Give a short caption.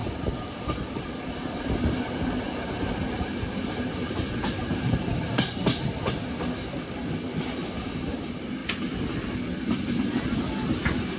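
Rolling noise of a vintage Reichsbahn passenger coach heard from inside while the train runs: a steady rumble of wheels on the track, with occasional clicks as the wheels cross rail joints and points.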